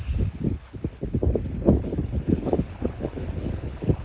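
Wind buffeting the microphone: an uneven, fairly loud rumble broken by many short low thumps.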